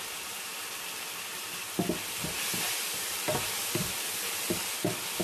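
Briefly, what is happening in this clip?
Long beans, chillies and garlic in sauce sizzling steadily in a non-stick frying pan.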